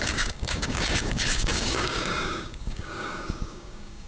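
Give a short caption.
Soft paper rustling with a few light ticks as the pages of a small booklet are handled and leafed through.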